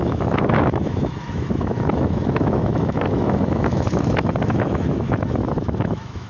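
Motorcycle ride: an engine running under heavy wind buffeting on the microphone, the noise dropping noticeably about five and a half seconds in.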